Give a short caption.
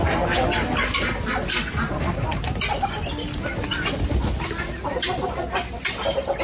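Chickens and roosters clucking and flapping their wings as they are let out of the coop.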